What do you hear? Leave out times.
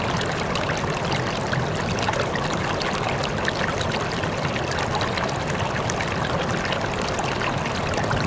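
Flowing stream water, a steady rushing hiss.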